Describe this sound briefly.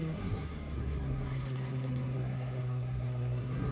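Audi RS3 LMS race car's turbocharged 2.0 TFSI four-cylinder under hard track driving, heard from inside the cabin.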